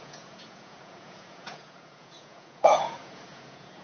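Close-range Wing Chun sparring: a few faint taps and scuffs of arm contact and footwork, then one loud, sharp, short sound about two and a half seconds in, from a strike landing or a grunted exhale.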